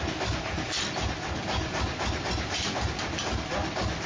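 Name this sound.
engine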